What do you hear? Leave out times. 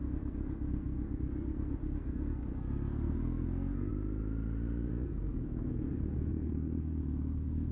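Kawasaki Z900 inline-four motorcycle engine running under way.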